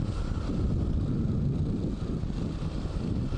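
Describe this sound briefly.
Dirt bike engine running under way over a rough dirt track, with wind buffeting the microphone.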